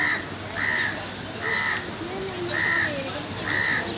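A bird calling five times, about once a second, each call short and repeated the same way.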